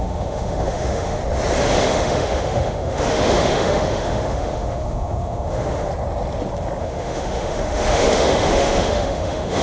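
Wind buffeting the microphone: a steady low rumble with gusts of rushing noise that swell and fade every second or two.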